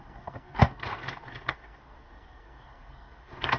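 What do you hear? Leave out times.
Hands handling and rubbing a stiff leather sheath, giving several separate bursts of rustling and scraping.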